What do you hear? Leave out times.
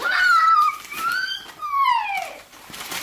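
A young girl's excited high-pitched squeals on unwrapping a present: three quick cries, the last sliding down in pitch.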